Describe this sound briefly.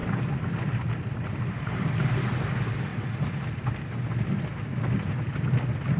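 Inside a car driving on a rough, potholed road: a steady low engine and road rumble under a constant hiss of the tyres.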